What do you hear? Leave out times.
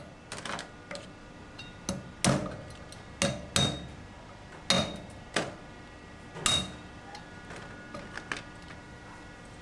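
Chinese cleaver chopping a crab on a thick round wooden chopping block: irregular sharp chops and knocks, some with a brief metallic ring from the blade.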